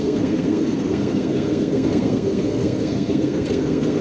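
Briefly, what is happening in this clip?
Passenger train running at speed, heard from an open coach window: a steady, loud rumble of wheels on the track, with a few brief high squeaks from the wheels now and then.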